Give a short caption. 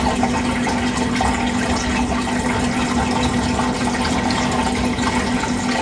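Reef aquarium water circulating.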